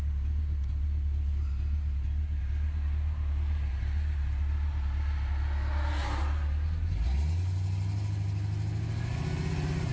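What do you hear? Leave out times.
1977 Chevrolet Camaro Z28's V8 engine heard from inside the cabin, pulling away and accelerating.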